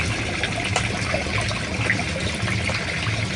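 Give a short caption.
Water trickling steadily into a koi pond, with a low hum that comes and goes and a few sharp clicks.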